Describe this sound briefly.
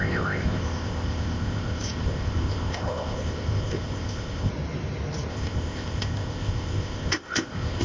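Steady low rumble of street traffic, with several sharp clinks of metal utensils and pans on a stainless-steel food cart.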